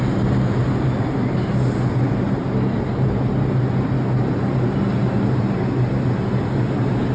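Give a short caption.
New York City subway train running through an underground station.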